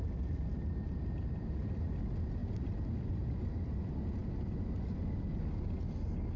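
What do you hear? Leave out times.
Airbus A380-842 jet engines (Rolls-Royce Trent 900) at high power heard inside the cabin over the wing during the takeoff roll: a loud, steady rumble with a faint whine that rises slowly in pitch as the aircraft gathers speed.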